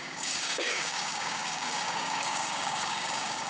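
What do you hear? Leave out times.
Egg omelette frying in hot oil in a cast-iron pan.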